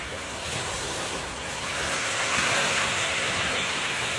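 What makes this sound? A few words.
ocean waves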